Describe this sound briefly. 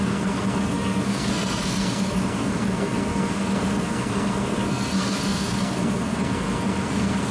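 Five-axis CNC router spindle running steadily while its cutter mills a workpiece.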